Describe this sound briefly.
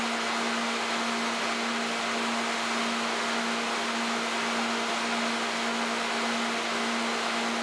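Steady, unchanging machine hum, a running motor or pump holding one low drone over a hiss.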